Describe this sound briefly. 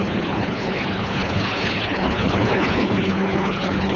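Steady noise of plywood hot-press machinery: a loud, even hiss with a faint low hum running under it.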